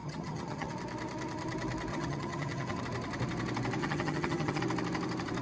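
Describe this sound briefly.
Yamata FY-335A walking-foot cylinder-bed industrial sewing machine stitching through fabric.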